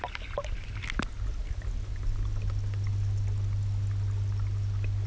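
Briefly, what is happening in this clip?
Underwater sound in a garden pond.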